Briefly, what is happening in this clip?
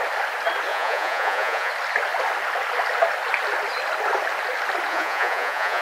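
Small shallow brook flowing, a steady, even babble of running water.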